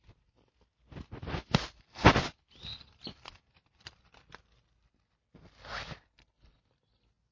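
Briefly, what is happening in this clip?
Dry leaves and grass crinkling and crunching in the hands as a tinder bundle is folded and squeezed around a bow-drill ember, in short bursts.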